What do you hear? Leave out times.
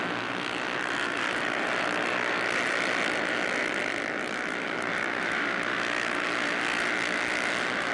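Several Honda CB 300R racing motorcycles running at high revs, their single-cylinder engines making a continuous buzzing drone whose pitch rises and falls as bikes pass.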